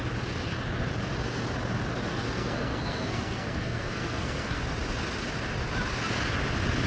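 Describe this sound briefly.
Wind buffeting the microphone over the steady wash of ocean surf, with a low steady hum underneath.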